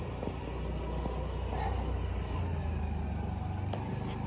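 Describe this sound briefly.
Motorcycle engine running at low speed, a steady low rumble.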